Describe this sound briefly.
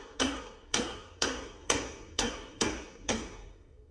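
Claw hammer tapping the pad retaining pins back through a Brembo front brake caliper.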